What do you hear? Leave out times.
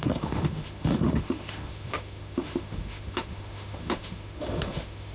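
Handling noise: irregular small clicks and rustles.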